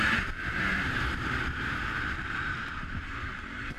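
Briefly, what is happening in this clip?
A motocross bike's engine, heard up close from the rider's own bike at racing speed, revving up and down over and over as the throttle is opened and shut, with a few brief dips where the throttle is cut.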